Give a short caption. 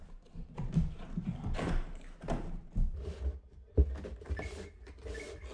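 Cardboard box being opened by hand: the lid and flaps scrape and rub.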